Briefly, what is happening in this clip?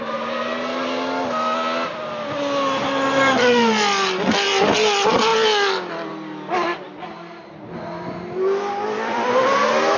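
Racing car engines at high revs, pitch climbing and dropping again and again through quick gear changes and downshifts as cars pass one after another.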